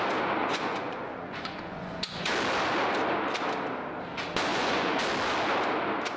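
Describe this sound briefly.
UTS-15 12-gauge pump-action shotgun firing slugs.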